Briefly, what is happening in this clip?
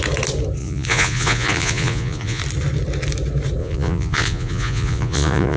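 Blocks of dyed gym chalk being crushed and crumbled by hand: irregular crunching with sharp snaps as pieces break, and gritty rubbing of chalk chunks and powder. A steady low hum runs underneath.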